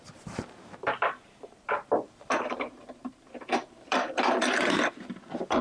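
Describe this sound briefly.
Hard plastic housing of an Aiper Seagull SE robotic pool cleaner being handled and turned over on a wooden table: a series of knocks and clicks with short scraping stretches.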